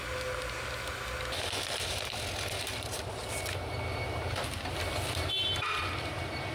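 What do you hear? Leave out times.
Epson L1110 ink-tank printer's mechanism, opened up and powered on: a steady low motor hum with several sharp clicks and knocks of its plastic parts as the carriage and paper path are handled.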